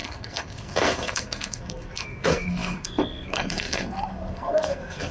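Plastic packaging of a bagged fabric suit crinkling and rustling as it is handled, with a few sharper cracks.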